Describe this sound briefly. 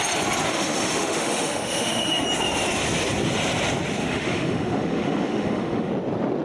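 Cessna 560XLS Citation twin-turbofan business jet on landing approach, passing low overhead.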